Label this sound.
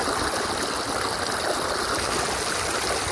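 stream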